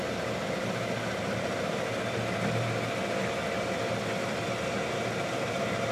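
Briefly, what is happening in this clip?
Vertical band saw running and cutting through a rusty steel bar under flood coolant: a steady mechanical running with a few held tones.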